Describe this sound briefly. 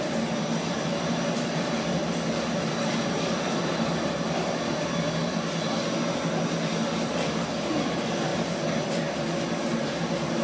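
Steady running noise inside an NFTA Metro Rail light-rail car riding between stations: an even hum holding several steady tones over constant wheel and rail noise.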